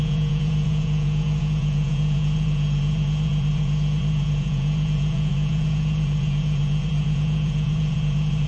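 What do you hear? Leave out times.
Fishing boat's inboard diesel engine running steadily, heard from inside the wheelhouse: a loud, even drone with a strong low hum.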